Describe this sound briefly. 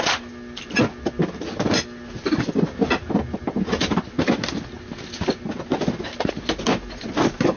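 Wooden shipping crate being taken apart by hand: a long run of irregular knocks, thumps and scrapes as its slats and panels are pried and peeled off.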